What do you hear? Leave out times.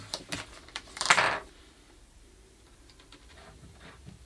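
Small workshop parts being handled on a bench: a run of light clicks and knocks.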